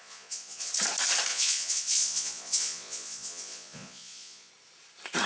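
Basset hound at play: a dense burst of scuffling and rustling clicks for about two seconds, then a short bark near the end.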